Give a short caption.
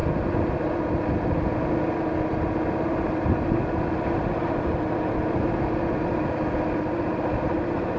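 Cruiser motorcycle engine running at road speed under a low rumble.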